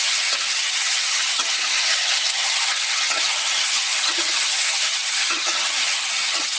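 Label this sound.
frying food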